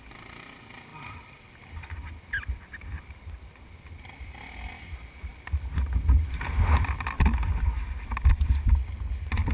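Muffled low rumble and several dull knocks on a GoPro's microphone, growing louder about six seconds in.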